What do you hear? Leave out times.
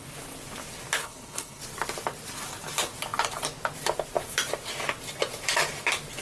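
Plastic resist insert crinkling and clicking as it is pulled out of a wet felted wool vessel by hand.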